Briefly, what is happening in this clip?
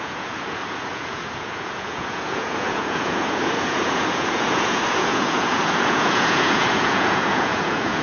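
Ocean surf.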